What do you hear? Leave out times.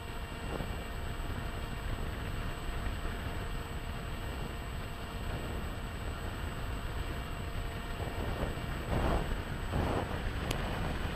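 Electric motor and propeller of a HawkSky RC plane whining steadily over wind rush, heard from the camera on board.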